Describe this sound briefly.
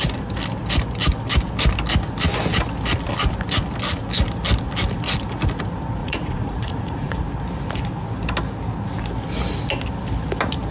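Hand ratchet clicking in quick repeated back-and-forth strokes, loosening a 10 mm bolt that holds the radiator.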